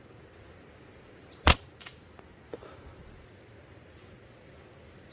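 A single sharp slingshot shot snaps out about one and a half seconds in, followed by a fainter click, over a steady high drone of insects.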